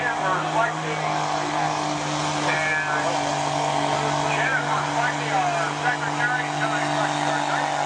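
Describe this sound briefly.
Diesel pickup engines pulling a sled under full load.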